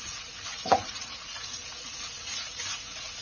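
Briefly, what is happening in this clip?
Green beans and beef mince sizzling in a non-stick frying pan as they are stirred with a wooden spatula: a steady sizzle with scattered scrapes and taps of the spatula against the pan.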